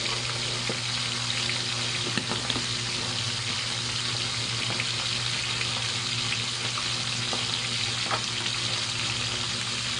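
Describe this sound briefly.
Salmon head pieces frying in oil in a pan: a steady sizzle with scattered pops and crackles.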